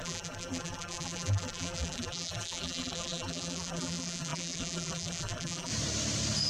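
Steady low engine hum, like a motor vehicle running nearby, with a couple of brief high chirps about two and a half seconds in and near the end.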